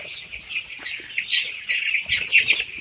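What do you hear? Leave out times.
A flock of eight-day-old chicks peeping, a dense chorus of short high chirps overlapping one another.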